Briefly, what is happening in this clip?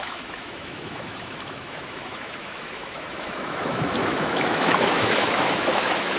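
Sea waves washing onto the shore.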